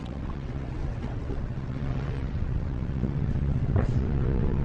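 Steady low drone of boat machinery, growing louder, with a sharp knock just after the start and another about two thirds of the way through.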